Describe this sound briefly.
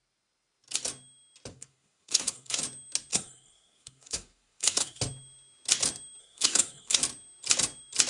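Typewriter keys striking one at a time with sharp clicks, each with a short metallic ring.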